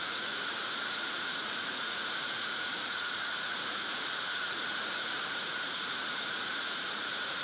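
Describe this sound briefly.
Loud, steady rush of airflow over a camera mounted on the back of a Nimbus-2 glider's fuselage, in flight with the tail brake parachute deployed. It is an even hiss with a constant whistling edge and does not change.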